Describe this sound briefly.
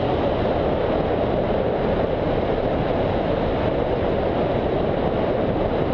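Steady rush of wind buffeting the microphone of a camera mounted on a hang glider's wing in flight.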